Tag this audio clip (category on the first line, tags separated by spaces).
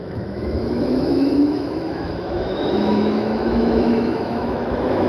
Soundscapes > Urban
rail tram tramway